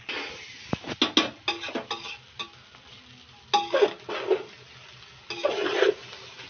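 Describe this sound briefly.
Metal spoon scraping and clanking against an aluminium pot as a batch of fried rice is stirred and tossed, in several separate bursts of scraping and clatter.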